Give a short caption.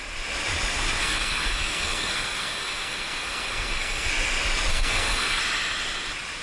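Rushing whitewater of a steep creek around a kayak running rapids, with several sudden loud splashes breaking in.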